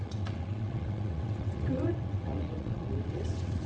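Slices of bread shallow-frying in hot oil in a frying pan: a steady sizzle.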